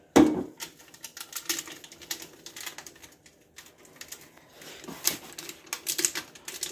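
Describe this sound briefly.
Kitchen utensils clicking and tapping against a mixing bowl as baking powder and rum go into cake batter.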